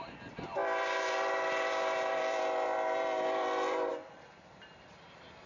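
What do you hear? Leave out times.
BNSF GE diesel locomotive's multi-chime air horn.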